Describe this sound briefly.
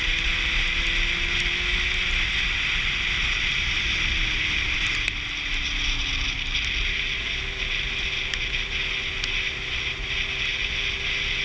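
Sport motorcycle riding at speed, heavy wind rush over the engine note, which rises and falls with throttle and gear changes.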